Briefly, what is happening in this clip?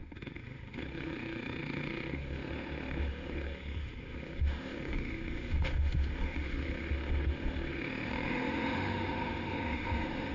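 Honda CRF150F dirt bike's single-cylinder four-stroke engine running under load on a rocky climb, its note rising and falling with the throttle. Heavy wind buffeting on the helmet microphone and scattered knocks from the bike jolting over rocks.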